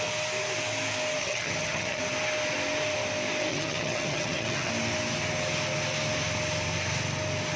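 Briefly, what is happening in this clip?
A small electric motor running steadily, a constant whine over a hiss with a low hum underneath.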